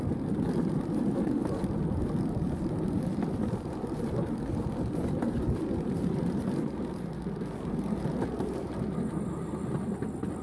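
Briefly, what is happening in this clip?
Wheels of a pedal-powered 7¼-inch gauge rail velocipede rolling along miniature railway track: a steady rumble with frequent light clicks.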